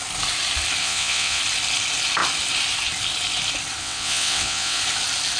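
Fried spiny gourd slices sizzling as they go into hot masala in a non-stick pan, the masala fried until its oil has separated, and a spatula stirring them in. The sizzle grows louder about half a second in, and there is one sharp click a couple of seconds later.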